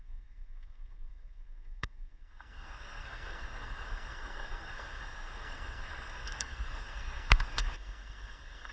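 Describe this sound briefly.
Jeep driving up an unpaved gravel road: a steady low engine and road rumble with several sharp clicks and knocks.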